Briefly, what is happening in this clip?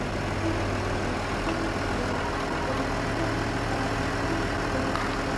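Car engine idling steadily as the car creeps forward, a constant low hum under even noise, with no distinct crunch standing out.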